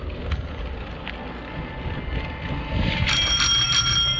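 A bicycle bell rung in a quick series of strikes about three seconds in, its bright tones ringing on for a moment afterwards. Underneath is a steady low rumble of wind and riding noise.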